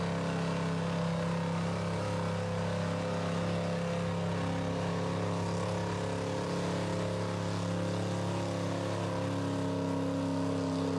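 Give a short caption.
Gasoline engine of a stock 1970s Dodge pickup running at steady high revs under heavy load as the truck drags a weight-transfer pulling sled.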